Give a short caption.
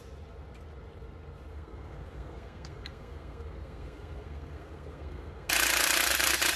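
Two hissing blasts of pressurised spray.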